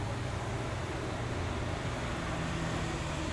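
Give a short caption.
Heavy diesel vehicles taking a steep hairpin bend.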